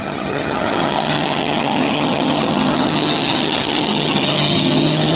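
A road vehicle passing close by: tyre and road noise swells over the first couple of seconds and holds, and a low engine hum grows in over the last two seconds.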